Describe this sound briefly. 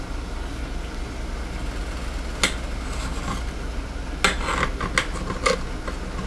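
Bacon sizzling in a frying pan, a steady hiss throughout.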